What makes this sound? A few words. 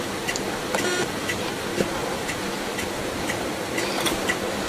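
clock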